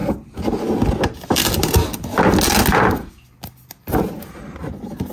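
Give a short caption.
Paper stickers being peeled and pressed onto a cardboard play scene, with crinkly rustling and scraping in several separate bursts.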